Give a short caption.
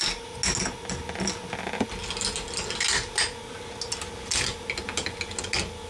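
K'nex ball machine running: small balls clicking and clattering irregularly along the plastic tracks and lifts, over the faint steady hum of its motorised lifts.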